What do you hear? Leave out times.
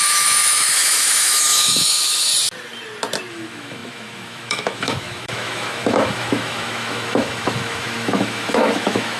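Compact trim router running steadily as it cuts wood, with a high whine and a slightly wavering tone.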